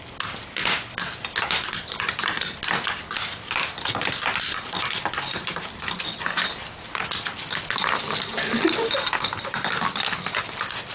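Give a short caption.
Rapid, irregular clicking and scratching of a kitten's claws scrabbling on a wooden floor as it wrestles a hand puppet.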